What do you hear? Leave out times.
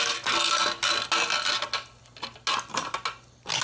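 Heavy lace-up boots stomping on and crushing the wreckage of an old tube radio: dense crunching, cracking and clattering of broken wooden cabinet and plastic parts.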